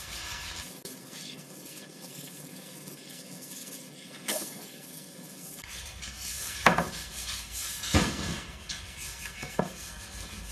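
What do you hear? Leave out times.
A cloth pad rubbed firmly by hand over an HPL laminate sheet laid on plywood, in rhythmic back-and-forth strokes, bedding the laminate onto the board.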